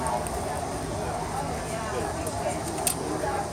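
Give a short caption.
Indistinct chatter of voices from people around an outdoor stall, running on steadily, with a few light ticks.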